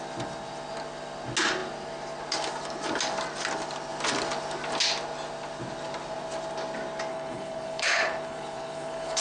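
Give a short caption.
Cinema projector running with a steady hum, overlaid by scattered clicks and knocks.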